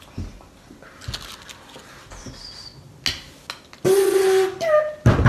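Mostly quiet, then a single sharp click about three seconds in, a short steady hummed or voiced tone about a second later, and a quick run of dull knocks and thumps near the end.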